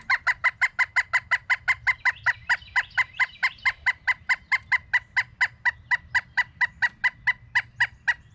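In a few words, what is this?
woodpecker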